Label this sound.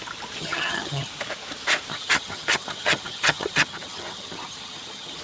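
shower drain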